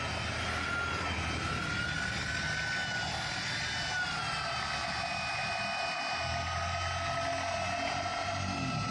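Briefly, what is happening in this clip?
A corded electric drill with a metal whisk rod runs continuously, whipping egg tea in a glass until it froths. The motor's whine wavers slightly in pitch as the speed shifts.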